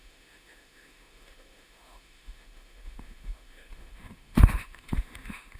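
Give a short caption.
Water spray pattering on the camera.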